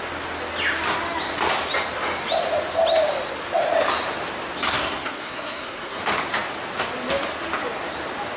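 Spotted doves fighting on the ground, their wings giving several sharp flaps and claps about 1, 4.5 and 6 seconds in. Many short, high chirps run between the flaps.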